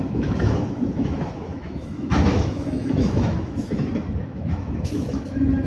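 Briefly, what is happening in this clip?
Freight train of autorack cars rolling past.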